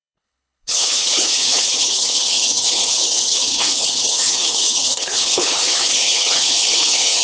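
A pot of sinigang (sour salmon soup) boiling hard on a gas stove, a loud steady hiss that starts suddenly about half a second in, with a couple of light clicks from the ladle.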